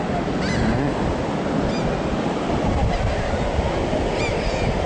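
Steady wash of surf and wind on the microphone, with a few brief, wavering high-pitched calls in the background, about a second in and again near four and a half seconds.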